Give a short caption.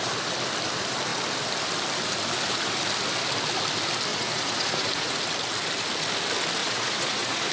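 Shallow stream running over rocks and pebbles.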